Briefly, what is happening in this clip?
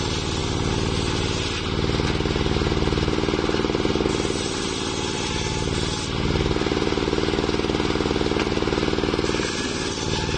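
Homemade engine-driven circular saw running steadily while its blade rips waru (sea hibiscus) logs lengthwise.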